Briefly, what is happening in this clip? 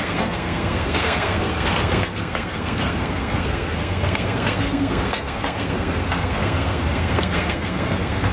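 Container freight train rolling past close by: a steady rumble with the wagons' wheels clattering over rail joints.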